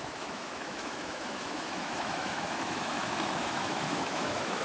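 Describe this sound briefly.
Muddy floodwater rushing past in a field channel.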